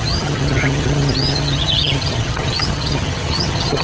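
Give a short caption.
A flock of munias calling: many short, high chirps that fall in pitch, several overlapping, repeating throughout, with a few faint ticks among them.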